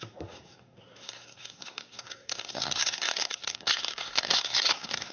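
Trading card pack wrapper crinkling as it is handled close to the microphone, growing louder about a second in.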